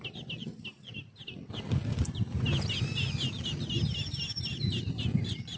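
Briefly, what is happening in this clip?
Thrush nestlings begging at the nest.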